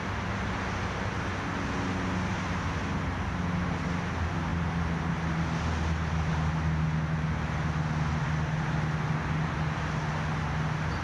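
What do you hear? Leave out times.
Steady road traffic: a continuous hiss of tyres with engines humming underneath.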